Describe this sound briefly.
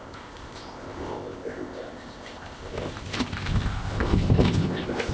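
Murmur of distant voices.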